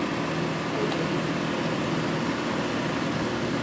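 A pot of macaroni soup boiling hard on a gas burner: a steady rushing noise with a low hum underneath.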